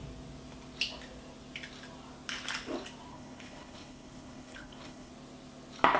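Whole eggs cracked on the rim of a stainless-steel stand-mixer bowl and emptied in: sharp taps and shell cracks every second or two, with two loud knocks near the end.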